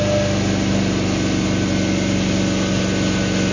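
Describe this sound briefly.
Outboard motor of a river boat running hard at speed, a steady engine note over the rush of spray and churning water.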